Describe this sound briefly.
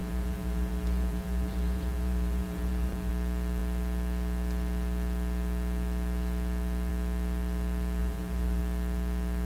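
Steady electrical mains hum with many evenly spaced overtones.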